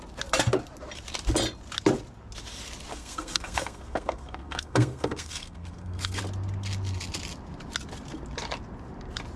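Litter picking by hand: a grabber tool snapping shut on rubbish among dry leaves and twigs, and pieces of litter clattering into a plastic bucket, making a string of sharp clicks and knocks.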